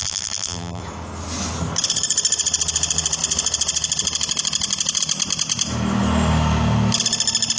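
Woodpecker giving a loud, fast rattling call of about eight or nine sharp notes a second, in long runs. It breaks off about a second in and again near the end, and a low rumble fills each pause.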